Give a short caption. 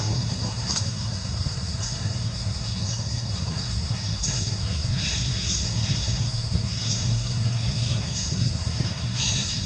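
Outdoor ambience of insects.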